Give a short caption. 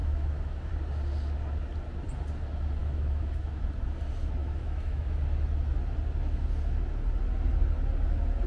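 Street traffic: a steady low rumble of passing cars and other vehicles on a busy road, with faint voices of passers-by.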